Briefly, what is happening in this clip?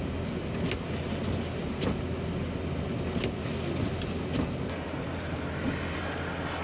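Road vehicles on a wet, slushy highway.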